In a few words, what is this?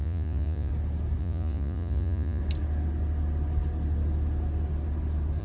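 machine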